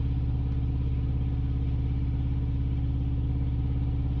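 Diesel engine idling steadily: a low, even drone that does not change.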